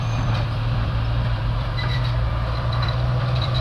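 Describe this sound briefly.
Dump truck's engine running with a steady low drone as the truck drives slowly away.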